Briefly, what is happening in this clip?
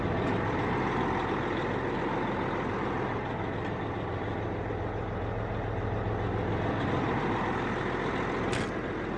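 Diesel semi-truck engine running at a raised idle just after a cold start, warming up in freezing weather, heard from inside the cab.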